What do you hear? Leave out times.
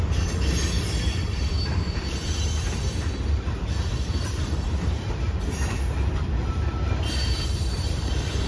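Freight train of loaded centerbeam lumber flatcars rolling past with a deep, steady rumble and high-pitched wheel squeal.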